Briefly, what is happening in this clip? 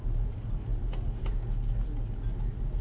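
Steady low rumble of wind buffeting and tyre noise picked up by a bicycle-mounted GoPro while riding on asphalt.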